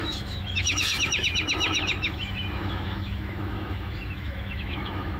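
A songbird singing a rapid, high trill of about ten notes a second for about a second and a half, starting about half a second in, followed by a shorter, fainter trill.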